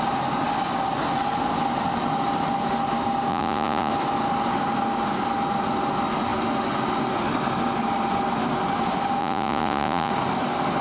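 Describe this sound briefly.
HKJ250 animal feed pellet production line running.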